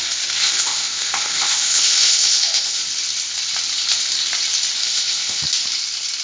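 Chopped onions sizzling steadily as they sauté in butter and oil in a stainless steel kadai, being cooked down until soft, with a few short sharp ticks.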